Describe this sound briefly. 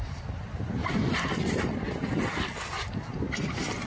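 Wind rumbling on the microphone, with faint rustling and pressing of a fabric blind around a van's wing mirror.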